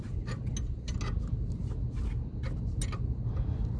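Irregular metallic clicks and clinks of a wrench turning the centre bolt of a jaw puller, over a steady low hum. The puller is slowly drawing a pressed-on camshaft water-pump pulley off its shaft.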